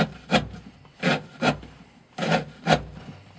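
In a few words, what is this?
knife on wood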